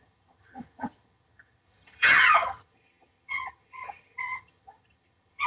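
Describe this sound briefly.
Three-week-old Samoyed puppies yipping in play.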